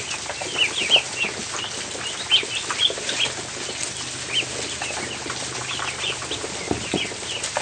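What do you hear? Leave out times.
A crowd of ducklings peeping without pause, many short high peeps overlapping, with scattered light taps and a faint low steady hum underneath.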